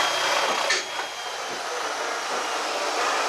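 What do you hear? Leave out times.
Corded electric power tool running steadily, with a faint high whine.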